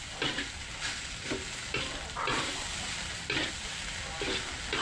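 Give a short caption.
Fried rice sizzling in a large metal wok while a metal spatula scrapes and knocks against the pan as it is stirred and turned.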